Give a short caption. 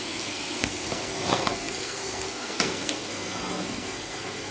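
Hot oil sizzling steadily as battered potato-strip pakoras deep-fry in a wok.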